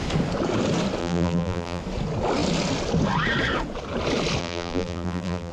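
Wind on the microphone and water slapping against a small boat's hull at sea.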